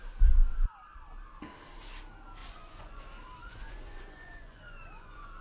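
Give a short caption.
Several sirens wailing at once, their pitches sliding slowly up and down and overlapping.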